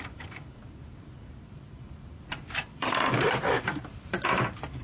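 A few faint clicks of a screwdriver at a screw in a plastic blaster shell, then, about three seconds in, a louder clatter of hard plastic and metal hand tools handled on a wooden table, with a sharp knock a little later.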